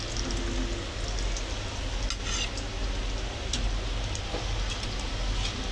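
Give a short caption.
Mutton keema cutlets deep-frying in hot oil in a small kadhai: a steady sizzle with crackling.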